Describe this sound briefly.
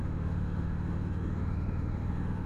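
Harley-Davidson Sportster's V-twin engine running steadily at cruising speed, with the rush of wind and road noise of the ride.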